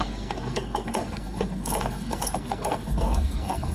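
Light, irregular metallic clicks and ticks of a loose hex socket being turned by hand on a 6 mm bolt as it is hand-threaded into a luggage-rack bracket.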